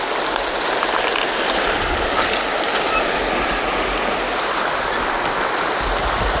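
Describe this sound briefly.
Small mountain creek running over a shallow rocky bed: a steady rush of moving water.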